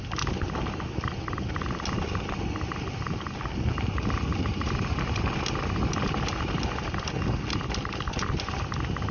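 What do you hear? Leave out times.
Mountain bike riding fast down a dry dirt trail: a steady rush of tyre and riding noise with many sharp rattles and clatters as the bike runs over bumps.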